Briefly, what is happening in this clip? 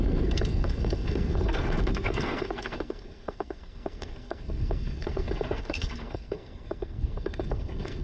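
Mountain bike riding fast down a dirt trail, heard from a helmet camera: wind buffeting the microphone, tyres rolling over dirt and loose stones, and the chain and bike parts rattling over bumps.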